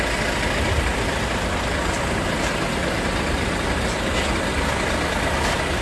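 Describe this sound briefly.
Scania P380 truck's diesel engine idling steadily.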